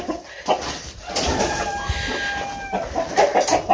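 Chickens clucking, with one drawn-out call lasting about a second and a half from about one and a half seconds in.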